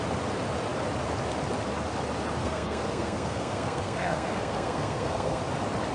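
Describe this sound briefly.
Creek water rushing steadily over a small rocky cascade, an even unbroken rush.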